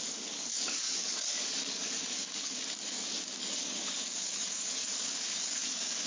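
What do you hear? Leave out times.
Vegetables and paneer frying and sizzling in a kadai while cooked basmati rice is tipped in from a steel pan with a wooden spatula.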